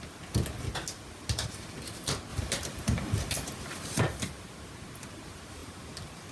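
Hands handling small cut paper pieces and setting them onto a card: a string of light taps, clicks and paper rustles. The loudest tap comes about four seconds in, and the sounds stop about four and a half seconds in.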